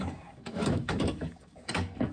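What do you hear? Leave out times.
A 9PA Porsche Cayenne's inner door frame, carrying the window glass and regulator, knocking and rattling in quick clunks and taps as it is wrestled loose from the door.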